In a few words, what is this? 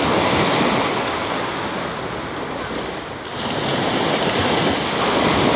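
ocean waves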